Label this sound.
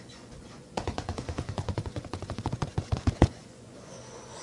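drumsticks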